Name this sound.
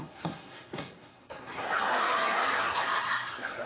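crowd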